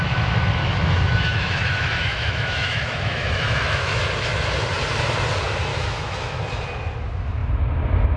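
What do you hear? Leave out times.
Airplane taking off: engine noise with a steady whine that creeps up in pitch over a heavy low rumble. A rushing noise builds.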